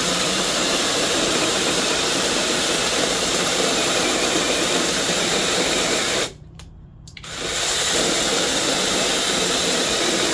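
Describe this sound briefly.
Bei & Hong brushless 6-inch mini chainsaw cutting through a log.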